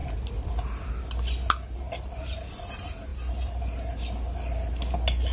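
Steel ladle stirring milky rice kheer in a steel pot, scraping and clinking against the metal, with a few sharp clinks, the loudest about one and a half seconds in, over a low steady hum.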